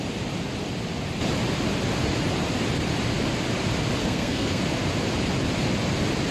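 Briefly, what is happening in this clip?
Rain-swollen mountain stream rushing after heavy overnight rain, a steady roar of fast floodwater.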